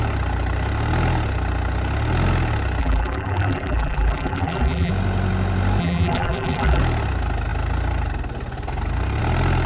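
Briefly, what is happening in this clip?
Swaraj 843 tractor's diesel engine running under load while the tractor is stuck in deep mud.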